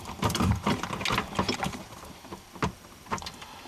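Hands fiddling with small wiring connectors: a run of clicks, taps and rustles, busiest in the first two seconds, then a few scattered ticks.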